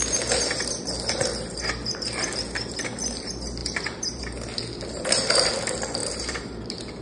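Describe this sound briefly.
Plastic balls rolling and rattling around a stacked ball-track cat toy as a kitten bats at them, with scattered light clicks and taps over a steady low hum.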